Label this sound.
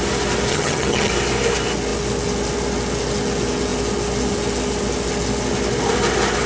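woodworking machine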